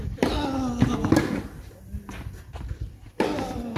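Tennis racket striking a ball: one sharp hit about one and a half seconds in, with a few fainter knocks around it.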